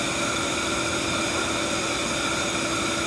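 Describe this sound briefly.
Steady machine hum of running lab equipment: an even fan-like hiss with several steady whining tones, unchanging throughout.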